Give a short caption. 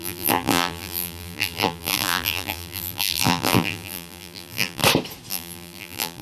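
A deck of oracle cards being shuffled by hand, the cards flicking and slapping against each other in quick, irregular clicks.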